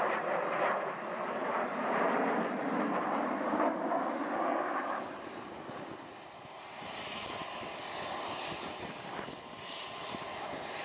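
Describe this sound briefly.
Blue Angels F/A-18 Hornet jets flying over in formation, their twin turbofan engines producing a loud roar.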